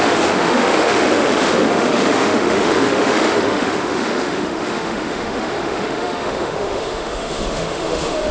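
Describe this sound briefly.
Jet engine noise from an Airbus A340-300's four CFM56 engines as it slows on the runway after landing.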